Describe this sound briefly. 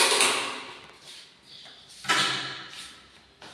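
Wooden house doors being swung open and shut.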